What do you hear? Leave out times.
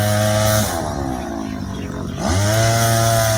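Engine of a crop-spraying machine running steadily, its pitch wavering slightly under the load of the spray pump.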